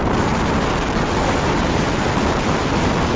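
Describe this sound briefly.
Wind buffeting the microphone over the rush of sea breaking along a bulk carrier's hull: a loud, steady, unbroken noise.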